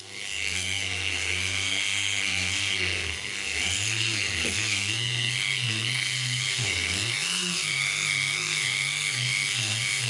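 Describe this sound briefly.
Dremel rotary tool with a polishing tip spinning inside the chamber of a .45 1911 barrel, polishing the chamber.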